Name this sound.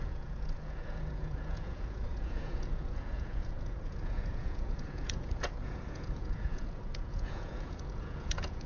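road noise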